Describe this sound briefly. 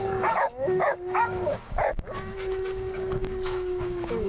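Several dogs barking and yipping rapidly in rough play.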